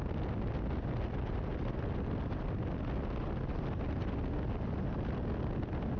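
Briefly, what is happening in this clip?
Steady wind rush over the microphone at riding speed, with the Honda CB500X motorcycle's parallel-twin engine running underneath.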